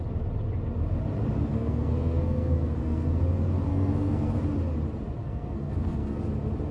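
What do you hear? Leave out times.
Scania OmniDekka double-decker bus on the move, heard from the upper deck, its diesel engine and drivetrain running steadily.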